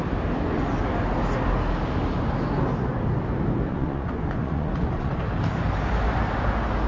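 Steady traffic noise from cars driving along a busy multi-lane street.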